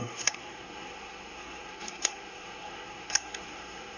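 Steady electrical hum, with a short burst of noise dying away right at the start and a few light clicks later on.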